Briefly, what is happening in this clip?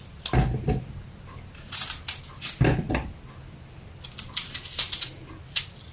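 Knife cutting chunks off a raw onion held in the hand.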